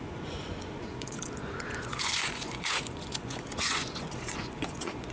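Close-miked chewing of crispy breaded fried chicken: after a quiet start, a few loud crunches come between about two and four seconds in.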